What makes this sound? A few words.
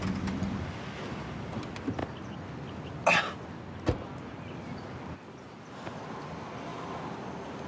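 man crying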